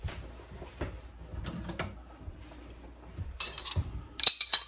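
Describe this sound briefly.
Light kitchen clatter of a spoon tapping and scraping against containers.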